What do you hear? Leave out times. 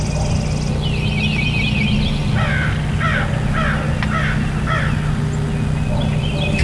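Wild turkey gobblers gobbling in three rattling bouts.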